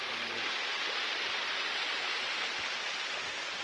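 Small waterfall and stream pouring into a gully: a steady hiss of running water.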